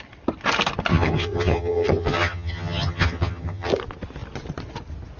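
Handling noise inside a car: clicks, knocks and rustling of packaging and a camera being moved about, busiest in the first half. A short steady tone sounds about a second in and lasts about a second.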